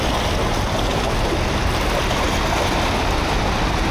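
Steady rush of turbulent whitewater pouring below a spillway, with a low, uneven wind rumble on the microphone.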